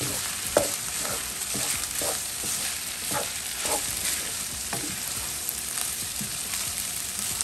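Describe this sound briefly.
Rice sizzling as it fries in oil in a hot frying pan, stirred and tossed with a wooden spoon that scrapes and knocks against the pan now and then.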